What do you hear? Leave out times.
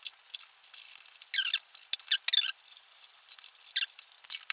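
Plastic bag of cotton swabs being handled and unpacked: crinkling and squeaking in quick, irregular spells.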